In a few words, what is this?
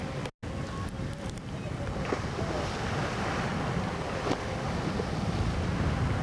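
wind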